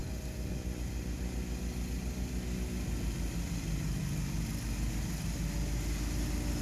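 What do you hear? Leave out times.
Boss Hogg truck-mounted snow blower's 40 hp Kohler engine running hard under load while the blower throws wet, heavy snow.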